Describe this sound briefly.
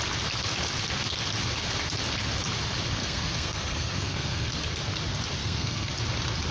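Steady rain falling, with scattered sharp ticks of single drops.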